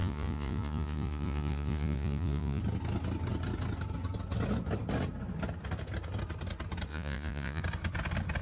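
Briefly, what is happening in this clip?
Classic 1967 Ford Mustang's engine running.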